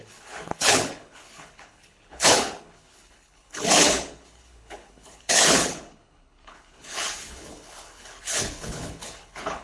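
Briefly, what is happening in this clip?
Steel shovel scraping across a concrete floor as it turns a dry sand-and-cement mix.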